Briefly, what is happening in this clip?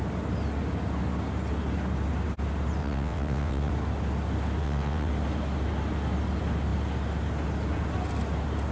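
Low, steady engine drone from the replenishment ship JS Towada under way, heard across the water.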